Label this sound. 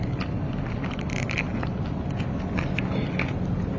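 plastic handling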